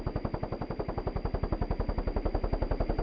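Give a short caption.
Small two-bladed helicopter hovering.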